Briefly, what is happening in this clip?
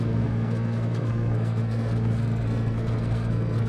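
ATV engine running steadily while riding, its pitch held nearly even.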